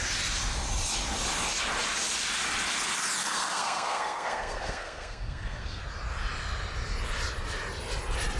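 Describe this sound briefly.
The twin turbines of a Skymaster A-10 Warthog scale RC jet running: a high whine over a dense jet rush.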